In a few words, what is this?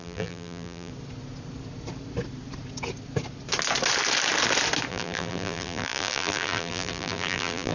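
food packaging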